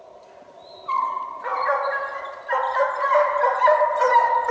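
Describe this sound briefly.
A Russian hound baying as it drives a hare on a hot scent.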